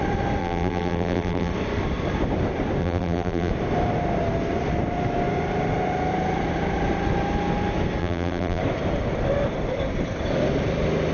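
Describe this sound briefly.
Go-kart engine running on track.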